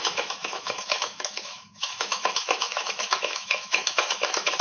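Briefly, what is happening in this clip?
Metal spoon beating instant coffee, sugar and a little water into a paste in a ceramic mug, clicking rapidly and steadily against the mug.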